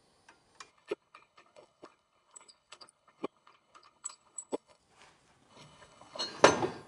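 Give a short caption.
Scattered light clicks and taps of metal parts as a table saw's rip fence is set.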